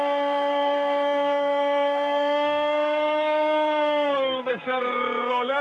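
Radio football commentator's drawn-out goal cry on a penalty kick that has just been scored: one long note held steady for about four and a half seconds, then dipping in pitch and breaking into fast, excited speech near the end.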